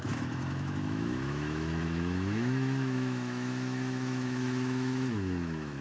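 1979 John Deere Trail Fire 340 snowmobile's two-stroke engine catching on the pull start and racing. Its pitch climbs for about two and a half seconds, holds a high steady rev, then winds down near the end. It runs this fast because the idle on the new carburetor is set way too high.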